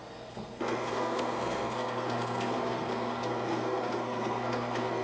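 Benchtop drill press switched on under a second in, its motor running steadily with a hum while the bit drills into a wooden board.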